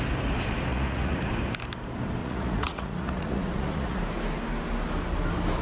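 Steady, loud outdoor background rumble, with two sharp clicks about one and a half and two and a half seconds in.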